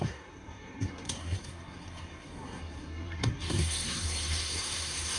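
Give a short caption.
A few light clicks and knocks as a plastic sensor case and screwdriver are handled.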